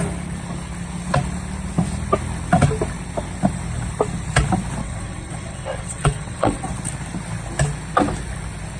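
Scattered, irregular light clicks and knocks from hand work with hoses and tools at a drilling rig, over a faint low hum.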